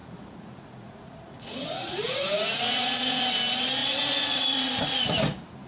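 Cordless drill running into the ceiling framing overhead. Its motor whine rises as it spins up about one and a half seconds in, holds steady, then stutters with a few sharp clicks and stops near the end.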